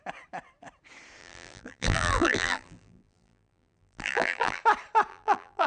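A man laughing in short repeated bursts. About one and a half seconds in, a loud cough breaks in, followed by a second of silence, and the laughing starts again about three and a half seconds in.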